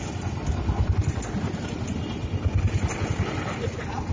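Small engine driving a sugarcane juice roller machine, running steadily with a low pulsing chug that swells briefly about a second in and again a little past the middle.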